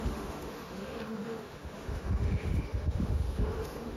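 Honey bees buzzing as a faint, steady hum from an open Langstroth hive full of bees, with a low uneven rumble underneath. The colony is stirred up: the beekeeper believes something tried to break into the hive.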